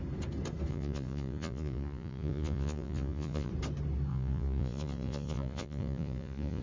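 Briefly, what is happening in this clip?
Hand-lever potato chipper being worked, giving frequent sharp clicks and clacks of the metal mechanism, often two or three close together, over a steady low rumble of street traffic.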